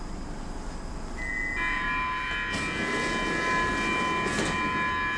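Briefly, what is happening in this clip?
Stockholm metro train pulling into the platform and braking, its rumble rising and a squeal of several steady high tones holding as it slows to a stop.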